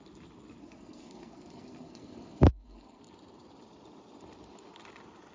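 Accucraft Sabrina 16 mm scale live steam locomotive running through snow, heard faintly as a steady low rush of noise. One sharp, loud click about halfway through.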